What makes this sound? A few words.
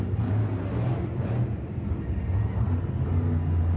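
monster truck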